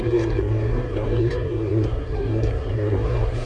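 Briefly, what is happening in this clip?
Steady, loud rumble of wind and road vibration picked up by a handlebar-mounted camera on a bicycle rolling over pavement, with scattered light clicks and rattles.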